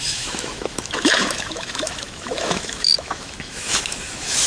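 A hooked asp splashing at the surface of shallow water as it is played in, with a few separate splashes. A short sharp click comes just after three seconds in.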